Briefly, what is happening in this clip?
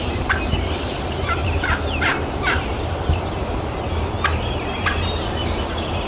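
Young wild hen turkey clucking.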